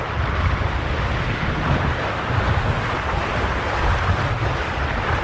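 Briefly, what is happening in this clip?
Shallow seawater splashing and sloshing as horses wade through the surf, with steady wind buffeting the microphone.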